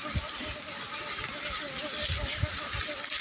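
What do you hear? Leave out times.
A cow tearing up and chewing cut grass: irregular rustling crunches.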